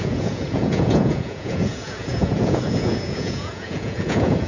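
Passenger train coaches rolling along the track, heard from an open coach doorway: a steady rumble of wheels on rail with a couple of rail-joint clacks, and a faint high wheel squeal through the middle as the train takes a curve.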